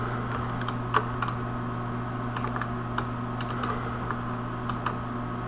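Scattered light clicks from computer use at a desk, a mouse and keyboard being worked, about a dozen irregular clicks over a steady low hum.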